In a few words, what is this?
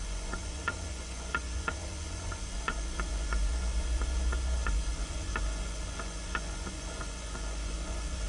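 clicks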